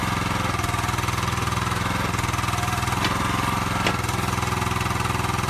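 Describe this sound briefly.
Small single-cylinder petrol engine of a Kellfri towable backhoe running steadily while the backhoe digs.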